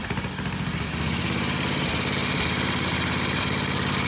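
Vintage Triumph motorcycle engine running at idle with an even, steady beat, growing a little louder toward the end.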